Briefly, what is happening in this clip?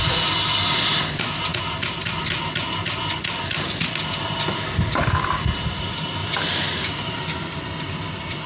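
Air hissing faintly into a Harvest Right freeze dryer's vacuum chamber through its slightly opened release valve, slowed by a partly crimped hose.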